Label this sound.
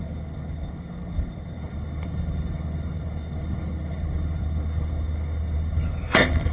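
air rifle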